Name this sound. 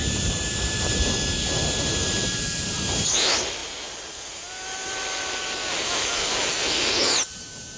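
zipline trolley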